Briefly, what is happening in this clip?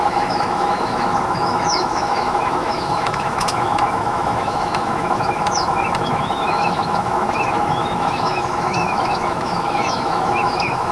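Many small birds chirping and calling, short quick rising and falling notes scattered throughout, over a steady background noise.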